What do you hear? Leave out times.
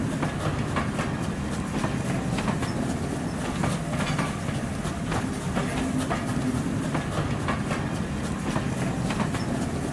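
Passenger train passing close by, its wheels clicking steadily over the rail joints.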